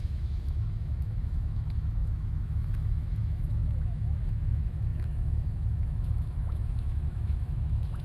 Bisha Fishing Harbor, Keelung - Pier
Fishing boats, Traveling through, Sony PCM D50 + Soundman OKM II
基隆市 (Keelung City), 中華民國, 24 June 2012